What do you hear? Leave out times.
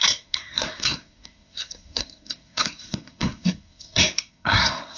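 Flat screwdriver prying at the plastic housing of an Opel Corsa D door lock actuator: irregular scrapes and sharp clicks of metal on plastic as the housing's edge clips are forced loose.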